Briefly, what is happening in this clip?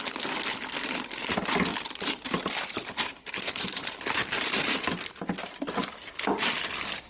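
A thin plastic packaging bag crinkles and rustles as a battery charger in it is handled and unwrapped.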